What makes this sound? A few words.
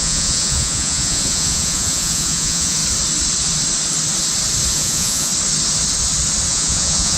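insects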